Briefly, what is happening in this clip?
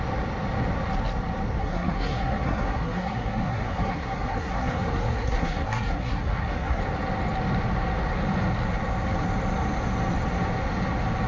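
Steady wind and road rush on a moving action camera's microphone, with a constant hum of several steady tones over it, from a ride at a steady pace.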